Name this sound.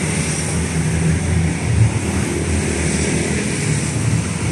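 engine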